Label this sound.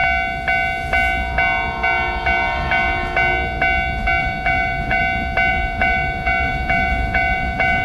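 crossing bell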